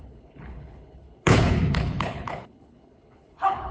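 A quick run of about four sharp thuds starting about one and a half seconds in, echoing in a large hall: a volleyball player's spike-approach steps and take-off on a wooden gym floor. A shorter sharp sound follows near the end.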